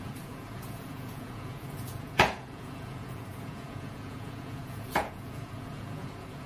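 Kitchen knife chopping a peeled potato on a cutting board: two sharp knocks of the blade hitting the board, about three seconds apart, the first louder, and a fainter one near the end. A steady low hum runs underneath.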